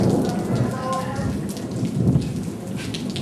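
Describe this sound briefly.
Heavy rain falling steadily.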